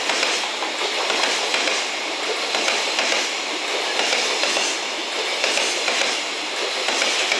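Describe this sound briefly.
Container wagons of a 24-car freight train rolling past at speed.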